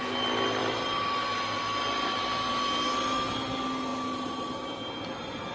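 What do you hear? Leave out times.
ALIGN T-REX 550X electric RC helicopter in flight, its motor and rotor giving a steady high whine whose pitch drifts a little as it manoeuvres.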